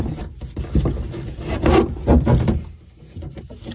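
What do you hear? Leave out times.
Handling noise: irregular knocks, rubbing and rustling as a dishwasher's plastic drain hose, water line and fabric strap are pulled and worked through the cabinet.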